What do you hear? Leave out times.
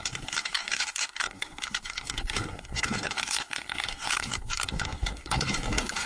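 Wind rushing and buffeting over the microphone of a camera riding on a descending model rocket, with frequent clicks and rattles and constant rises and falls in loudness.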